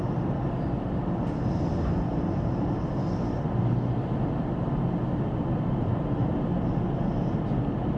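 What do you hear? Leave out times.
Electric train running, heard from inside the driver's cab: a steady rumble of wheels on rail.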